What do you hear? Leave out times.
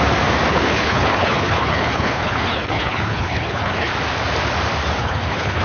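Waves and surf washing on a shore, a steady rushing noise that swells and eases, with a few faint, short, high bird calls here and there.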